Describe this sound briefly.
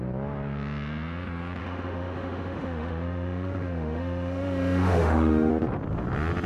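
Yamaha Ténéré 700's 689 cc parallel-twin engine revving hard off-road, its pitch repeatedly rising and falling with throttle and gear changes over several passes, the sound breaking off abruptly between shots.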